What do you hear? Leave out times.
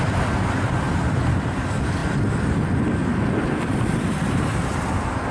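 The California Zephyr leaving on a pair of GE P42DC diesel locomotives, with its Superliner bilevel cars rolling past in a steady low rumble of wheels on rail.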